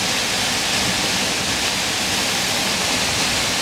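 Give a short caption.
Steady rushing noise of an LCAC hovercraft running over the sea: its shrouded fans, air cushion and spray.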